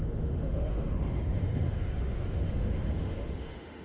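Airbus A350's Rolls-Royce Trent XWB engines at takeoff thrust: a loud deep rumble with a few steady whining tones above it. The rumble falls away near the end.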